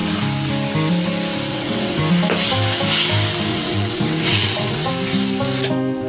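Fried grasshoppers tipped into masala gravy sizzling in an iron kadai, then stirred in with a spoon. The sizzle swells twice as the spoon moves through, a little after halfway, with a sharp click of metal on the pan just before.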